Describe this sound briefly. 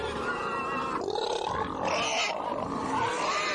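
Pig vocalising: a near-continuous run of pitched calls.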